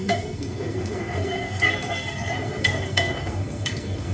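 Vegetable filling frying in ghee in a frying pan on a gas stove, with a faint sizzle under a spatula stirring. Several light clinks and taps of the spatula against the pan and a small glass bowl come at uneven intervals.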